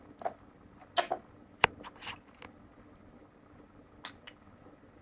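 A handful of short taps and smacks, the sharpest about two seconds in, from a baby's hand patting and sweeping at food on a plastic high-chair tray while she eats.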